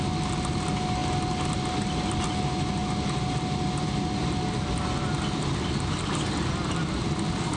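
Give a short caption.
Cabin noise of a Boeing 777-300ER taxiing, its GE90 turbofan engines running at low thrust: a steady rumble and rush with no change in power.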